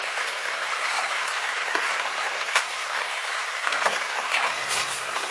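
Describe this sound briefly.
Steady patter of light rain with scattered sharp drips.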